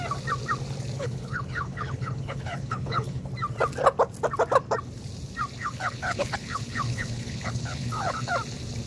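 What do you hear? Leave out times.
A flock of young fowl calling in many short, repeated chirps.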